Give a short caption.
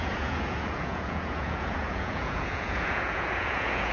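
Road traffic passing as a steady wash of car noise.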